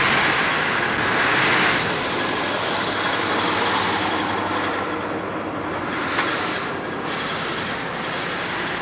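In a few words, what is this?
truck engine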